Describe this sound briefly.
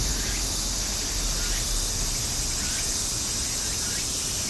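A steady high-pitched insect chorus, with birds giving short falling chirps over it.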